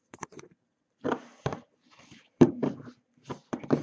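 Irregular handling noises: rustles, clicks and knocks as a plastic figurine and the camera are moved about by hand. The loudest is a sharp knock about two and a half seconds in.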